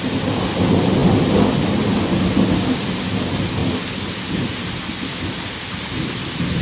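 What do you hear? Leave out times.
Rolling thunder over steady heavy rain.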